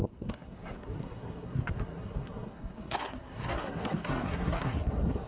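Thin lake ice crunching and grinding against a plastic kayak hull as it is paddled through, a low rumble full of crackles. A louder burst of crackling begins about three seconds in.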